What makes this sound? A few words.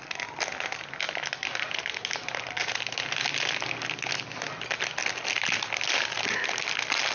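plastic wrapping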